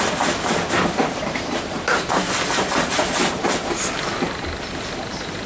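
A painting tool dabbing and scrubbing acrylic paint onto the picture: soft, irregular taps and scratchy strokes, the sharpest one nearly two seconds in.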